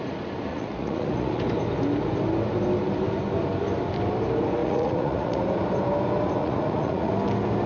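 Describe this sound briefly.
Cabin sound of a 2017 MCI J4500 coach pulling away from a stop.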